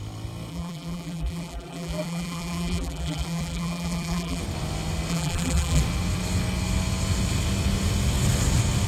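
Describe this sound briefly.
Honda Biz's small single-cylinder four-stroke engine heard from the rider's seat. It is low and quiet while rolling slowly in traffic.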